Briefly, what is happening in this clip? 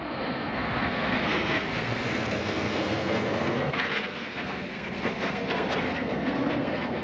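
Red Arrows' BAE Hawk jet trainers flying a formation pass, a loud steady jet roar.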